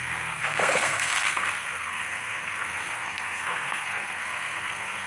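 Steady trickle of flowing creek water, with a brief louder splash of water about half a second in.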